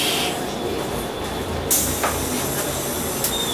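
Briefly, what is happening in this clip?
City bus running with a steady low rumble, heard from inside at its door.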